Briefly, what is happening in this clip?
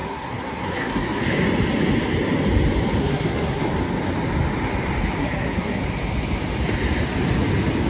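Sea waves washing onto a sandy beach, swelling and ebbing, with wind buffeting the microphone.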